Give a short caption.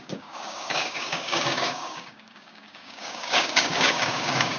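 Steel trowel scraping wet stucco base coat over reinforcing mesh on a wall, embedding the mesh.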